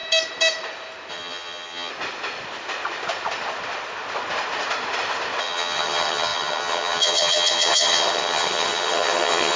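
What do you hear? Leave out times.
Diesel locomotive horn.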